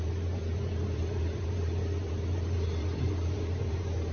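Steady low hum of an electro-hydraulic press brake's hydraulic pump motor running idle, with a few fainter steady tones above it.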